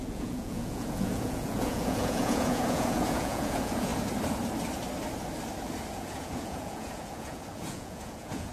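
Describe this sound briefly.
Class 33 'Crompton' diesel locomotive 33103 passing close at low speed, its Sulzer eight-cylinder engine running and its wheels clicking over the rail joints.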